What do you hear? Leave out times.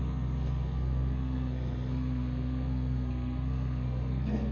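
Kubota KX015-4 mini excavator's diesel engine running steadily.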